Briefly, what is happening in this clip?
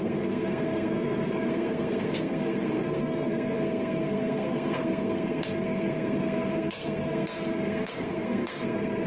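Hammer blows on red-hot steel at the anvil, many sharp strikes in uneven runs, forging a blade tip.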